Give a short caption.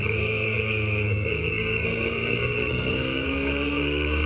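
Single-cylinder four-stroke engine of a YCF 125cc pit bike at racing pace, heard from onboard.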